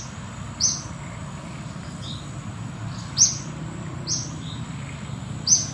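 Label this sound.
bird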